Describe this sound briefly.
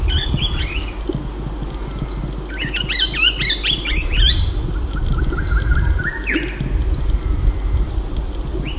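Swift parrot calling from a perch.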